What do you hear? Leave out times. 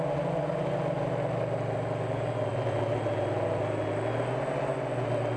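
DJI Phantom quadcopter's motors and propellers whining steadily, heard from the camera on the drone itself, the pitch stepping up and down as the motor speeds change.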